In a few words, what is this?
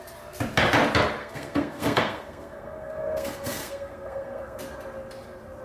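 shower niche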